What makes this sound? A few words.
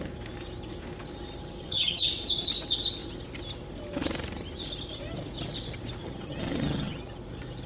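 songbird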